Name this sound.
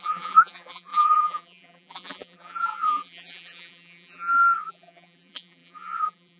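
waterhen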